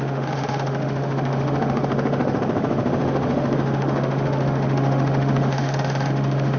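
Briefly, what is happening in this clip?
Helicopter engine and rotor noise heard inside the cabin in flight.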